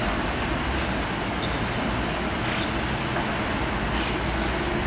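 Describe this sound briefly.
Outdoor background ambience: a steady low rumble with faint, short bird chirps scattered through it.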